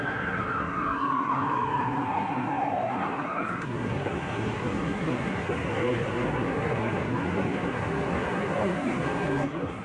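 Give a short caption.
An emergency vehicle's siren wailing loudly.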